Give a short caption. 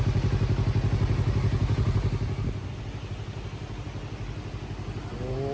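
Yamaha YZF-R25's parallel-twin engine idling with a steady low pulse.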